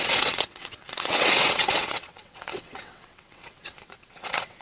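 Close rustling and crinkling: two noisy bursts in the first two seconds, the second the louder, then a few faint clicks.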